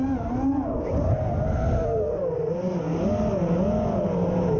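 FPV freestyle quadcopter's brushless motors and propellers whining, the pitch swelling up and down every second or so as the throttle changes, over a low rush of wind noise.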